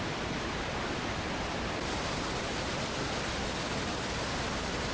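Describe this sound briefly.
Steady roar of Iguazu Falls, an even rush of falling water.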